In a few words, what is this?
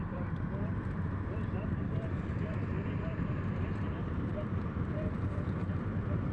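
car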